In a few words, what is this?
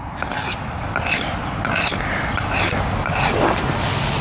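knife scraping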